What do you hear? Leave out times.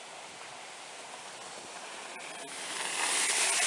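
A vehicle passing on the road.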